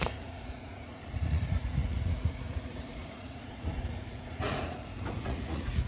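JNR Class C11 steam tank locomotive standing on a turning turntable, with a low, uneven rumbling and a short burst of steam hiss about two-thirds of the way through.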